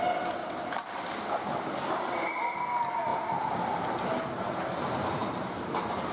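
Ice hockey skates scraping and carving the ice during play, with a few sharp stick-and-puck clacks and faint distant shouts in the rink.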